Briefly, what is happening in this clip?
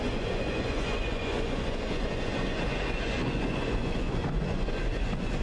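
Container flatcars of a freight train rolling past close by: a steady rumble of steel wheels on the rails.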